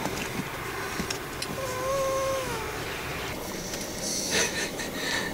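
A Pomeranian whining once: a thin, steady whine about a second long that dips in pitch at the end, begging to be fed. A few faint rustles follow.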